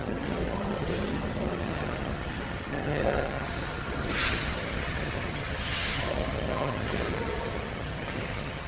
UKC Maribor, hospital, entrance area - strolling around
Univerzitetni klinični center Maribor, walking around in the hospital
(SD702 DPA4060)